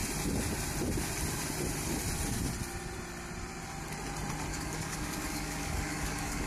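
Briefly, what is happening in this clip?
Kubota MU5501 tractor's four-cylinder diesel engine running steadily as the 4WD tractor works through deep paddy mud with a rotary tiller on the back.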